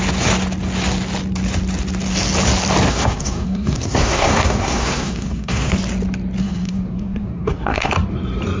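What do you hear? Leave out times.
Crinkling and rustling of packaging being handled, in irregular bursts, over a steady low hum.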